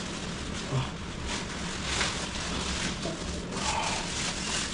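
Rustling and scraping of a TV's plastic wrapping against its cardboard box as the set is lifted out, with one dull knock about a second in.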